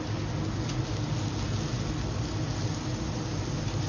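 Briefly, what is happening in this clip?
Steaks sizzling on a cast-iron grid plate over a charcoal-topped professional gas grill, under a steady fan-like hum and hiss.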